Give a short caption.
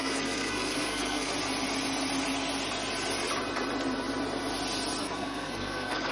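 Powered carpet-extraction cleaning head running steadily as it is worked over the carpet, with its vacuum drawing through the hose: a continuous machine whir with a low hum under it.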